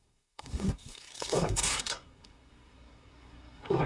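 Cinematic sound-design hits: a short click, then after a brief silence a deep boom falling in pitch, a loud noisy burst about one and a half seconds in that cuts off abruptly, a low rumble underneath, and another boom near the end.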